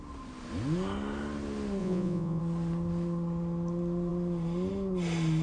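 Electric motor whirring: it starts up about half a second in, rising in pitch, then runs at a steady pitch with a slight wobble near the end. One listener takes it for a vacuum cleaner; the other says it is too shrill for one and takes it for a hedge trimmer.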